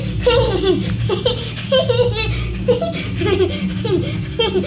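A child laughing in a run of short repeated bursts.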